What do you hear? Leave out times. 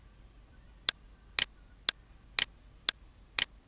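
Computer mouse clicking.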